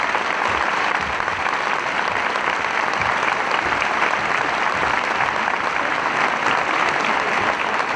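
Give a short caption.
Large concert audience applauding steadily.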